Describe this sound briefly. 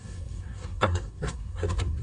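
Scattered small metal clicks, taps and scrapes as hands work a hydraulic cylinder's pivot pin out of its mount.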